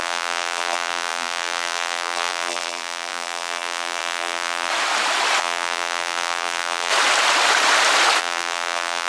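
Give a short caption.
Shallow river running fast over a stony bed.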